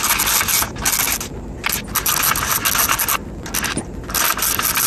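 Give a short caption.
Hand wrench turning out the 10 mm case bolts on a Porsche M96 engine.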